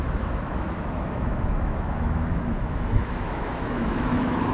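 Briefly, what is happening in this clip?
Road traffic: cars passing on the street, a steady rumble and hiss.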